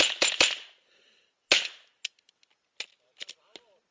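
Rifle fired five times: a rapid string of four shots within well under a second, then a single shot about a second later. A few fainter clicks follow.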